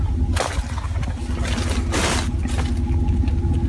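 Pickup truck engine idling, a steady low hum heard inside the cab, with two brief rustles about half a second and two seconds in.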